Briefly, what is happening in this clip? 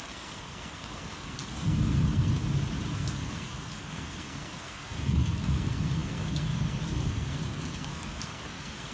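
Heavy rain falling steadily, with thunder.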